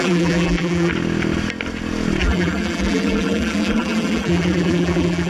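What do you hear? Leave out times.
Dirt bike engine running while being ridden.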